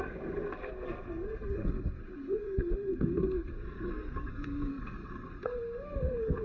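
Swimming pool water heard through an underwater camera: muffled low rumble with scattered sharp clicks and a wavering tone that rises, dips and breaks off every fraction of a second.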